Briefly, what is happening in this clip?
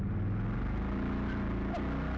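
Chevy Silverado with its muffler cut off, accelerating as it pulls away, heard from inside the cab.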